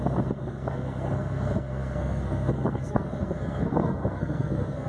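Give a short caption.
A steady low engine drone that holds one pitch throughout.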